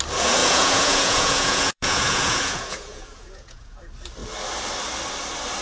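Handheld hair dryer blowing with a steady rush of air and a faint hum. It switches on about a quarter second in, cuts out for an instant near two seconds, fades away around three seconds, and comes back on steadier and quieter about a second and a half later.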